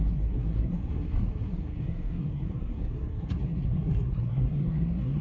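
A car driving on the road, giving a steady low rumble of engine and tyre noise.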